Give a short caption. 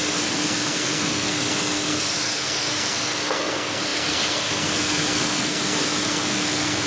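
Coffee roasting plant machinery running.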